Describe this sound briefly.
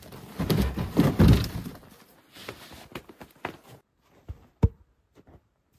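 Handling noise in deep snow.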